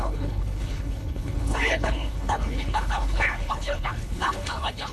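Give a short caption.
Women passengers chatting in a minibus cabin, over the low, steady rumble of the bus's engine.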